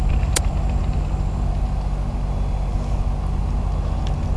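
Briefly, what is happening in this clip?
Steady low mechanical rumble with a constant hum underneath, like an engine or machinery running.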